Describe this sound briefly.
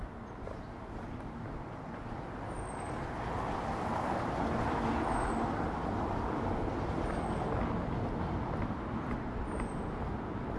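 City street traffic.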